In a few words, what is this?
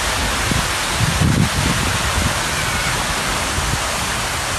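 outdoor ambience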